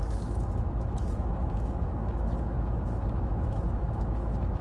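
Steady low rumble of a car's cabin with the car running, with faint small ticks over it.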